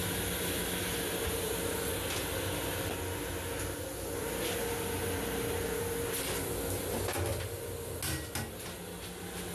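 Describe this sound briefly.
Steady hum and rumble of an M7 electric railcar's running equipment, heard inside its small enclosed restroom.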